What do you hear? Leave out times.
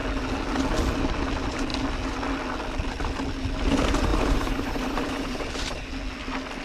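Orbea Occam mountain bike rolling fast down a rough dirt-and-rock trail.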